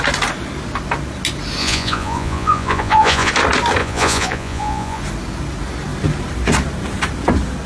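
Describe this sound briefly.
Paper carrier bag rustling and crinkling in scattered bursts as hands rummage inside it.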